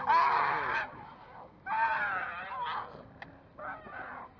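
Barbary macaques screaming in a territorial fight: three harsh, wavering calls. The first and loudest comes right at the start, the second about two seconds in, and a shorter one near the end.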